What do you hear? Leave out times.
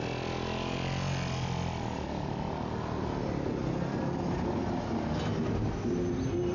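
City street traffic: car and van engines running as vehicles pass through an intersection.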